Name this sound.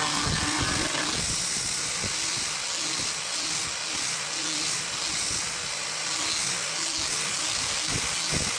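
woodworking tools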